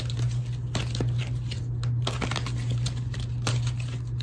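A deck of oracle cards being shuffled by hand: irregular papery rustles and soft card clicks, over a steady low hum.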